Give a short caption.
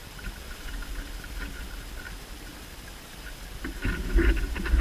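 Low rumbling and rustling close to the microphone, like clothing and kit being handled.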